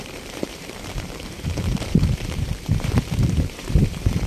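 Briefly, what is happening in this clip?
Rain falling steadily on a surface.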